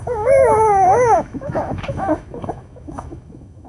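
Eleven-day-old Newfoundland puppies whimpering as they jostle to nurse: one loud, wavering squeal lasting about a second, then shorter, fainter squeaks.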